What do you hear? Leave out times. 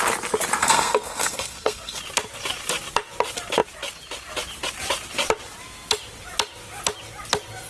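A cleaver chopping goat meat on a wooden block.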